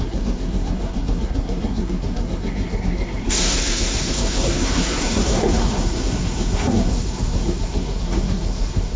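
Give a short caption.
Mobo 621 electric tram's air equipment while the tram stands still: a burst of air hiss.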